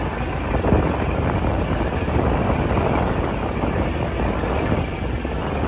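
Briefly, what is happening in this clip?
Steady wind rushing over the microphone, with a boat's engine running underneath as it travels along the river.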